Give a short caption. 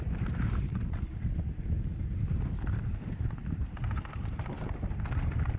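Wind buffeting the microphone while a mountain bike runs down a dirt trail, with the tyres crunching over the ground and a rapid, irregular clatter of the bike rattling over bumps and stones.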